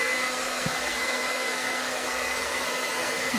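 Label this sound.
hair dryer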